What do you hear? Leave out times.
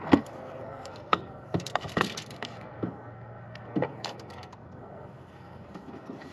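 Fishing gear being handled: scattered knocks and clicks as a fishing rod is drawn from a storage box and its sections are fitted together.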